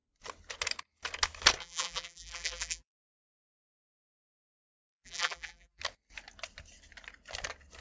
plastic toy foley
me messing around and making sounds with a plastic toy. recorded at my desk.
foley, hit, plastic, rustling, toy